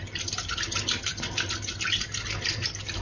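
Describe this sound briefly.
Milk poured from a carton into a Thermomix's stainless steel mixing bowl: a faint splashing trickle.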